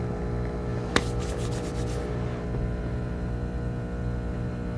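Rocket Appartamento espresso machine's vibratory pump running with a low, steady hum while it pulls an espresso shot. A single sharp click about a second in.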